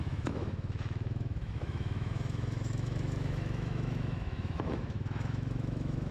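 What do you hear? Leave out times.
Motorcycle engine running steadily while riding, a continuous low drone with road noise, broken by a few sharp clicks.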